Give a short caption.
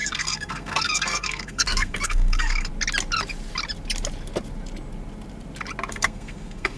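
Small aluminum aircraft rivets clinking and a plastic bag crinkling as a hand rummages through the bag of rivets, with scattered light metallic clicks and taps.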